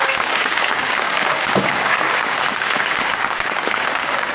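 Crowd applauding: many hands clapping at once, with some sharp single claps standing out.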